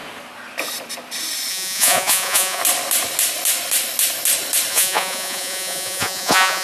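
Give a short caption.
Gas hob burner being lit.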